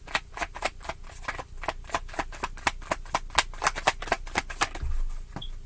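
A deck of tarot cards being shuffled overhand in the hands: a quick, even run of crisp card clicks, about five a second, that stops shortly before the end, followed by a soft low thump.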